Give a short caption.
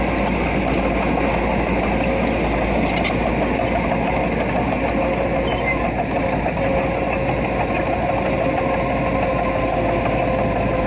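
Diesel engine of earthmoving equipment running steadily.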